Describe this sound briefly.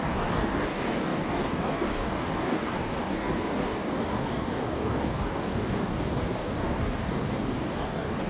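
Steady rush of a muddy river in flood, running high and fast.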